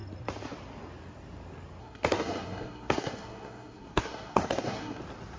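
Aerial fireworks bursting overhead: about six sharp bangs at irregular intervals, the loudest just past two seconds in and three close together near the end, each followed by an echoing tail.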